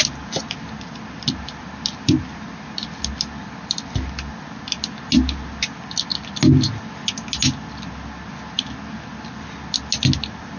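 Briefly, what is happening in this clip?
Lego-style plastic bricks clicking and snapping as they are pressed onto a model and handled, in sharp, irregular clicks, sometimes in quick pairs, over a faint steady background hum.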